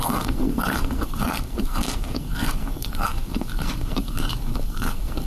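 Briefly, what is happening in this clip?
Crunchy food being bitten and chewed close to the microphone: a continuous, irregular run of crisp crunches.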